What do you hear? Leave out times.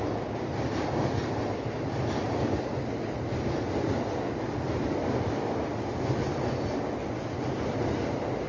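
JR East E233-3000 and E231-1000 series electric trains, coupled into one long train, running past without stopping: a steady, loud rumble of wheels on rail and running gear that lasts the whole time.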